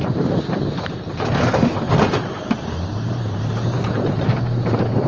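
Wind buffeting the microphone over the running engine of a vehicle towing an inflatable tube across a bumpy field, with a low steady engine hum that settles in about two and a half seconds in.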